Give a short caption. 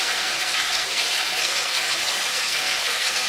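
Chopped onion and chicken pieces frying in a hot pan, a steady sizzle.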